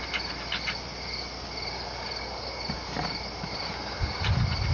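Insects trilling steadily, one high pulsing trill over a lower steady one. In the last second come low thuds and rustle close to the microphone as a person walks past.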